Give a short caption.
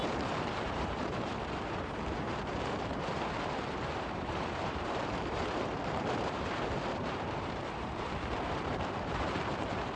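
Steady wind rushing over the microphone, mixed with tyre and road noise from a moving vehicle.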